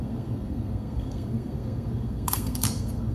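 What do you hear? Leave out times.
Snow crab being eaten close to the microphone.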